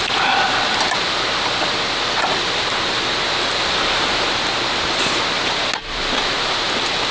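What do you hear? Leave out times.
A steady hiss with scattered light clinks and a few sharper knocks, broken by several brief drops where the sound cuts.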